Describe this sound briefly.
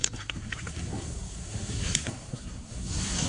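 Wind buffeting the microphone, a steady low rumble, with short rustles and crackles from dry reeds brushing past.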